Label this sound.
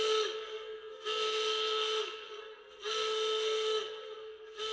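whistle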